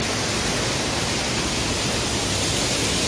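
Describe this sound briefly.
Waterfall on a hill burn, white water rushing steadily down a rocky gorge in a dense, even roar.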